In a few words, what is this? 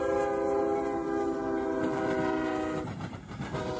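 train horn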